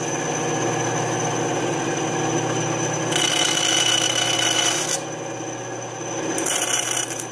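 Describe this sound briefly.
Benchtop bandsaw running steadily while its blade cuts thin lite plywood for model-aircraft wing ribs.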